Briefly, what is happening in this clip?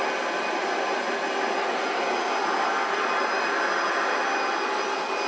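Industrial textile finishing machinery running steadily.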